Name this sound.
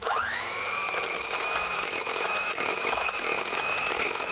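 hand mixer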